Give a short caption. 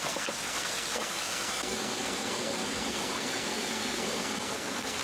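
Steady night-market background: a continuous mechanical hum under a loud, even rushing noise, with no clear speech standing out.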